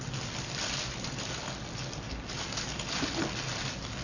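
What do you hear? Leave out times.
Clear plastic packaging bag crinkling and rustling in irregular bursts as it is handled and slid off a humidifier.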